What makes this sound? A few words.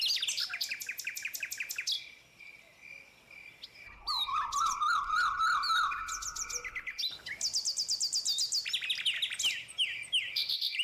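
birds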